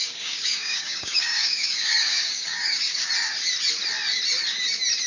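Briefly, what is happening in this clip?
A flock of birds calling harshly and without pause, many short notes overlapping: the alarm chorus of birds mobbing a perched owl.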